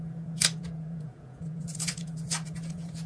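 A plastic USB-C power adapter being handled and its protective plastic wrap picked at. There is one sharp click about half a second in, then quick crisp crackles in the second half, over a steady low hum.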